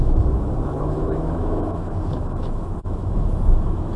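A car driving slowly, heard from inside the cabin: a steady low engine and road rumble, broken by a brief dropout about three seconds in.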